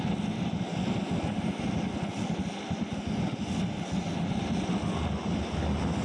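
Aircraft engine running loud and steady on an airport ramp, cutting off abruptly near the end.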